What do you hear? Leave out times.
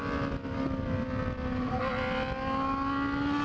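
Yamaha XJ6's inline-four engine running hard at highway speed.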